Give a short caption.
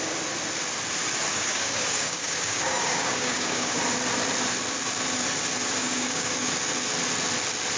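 Hydraulic drive of a telescopic motoryacht crane running steadily as the boom extends.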